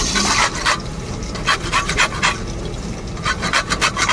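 Peeled raw mango rubbed in quick strokes across a flat metal hand grater over a steel plate: a rasping scrape with each stroke, coming in runs of several strokes a second.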